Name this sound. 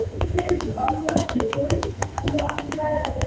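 phone typing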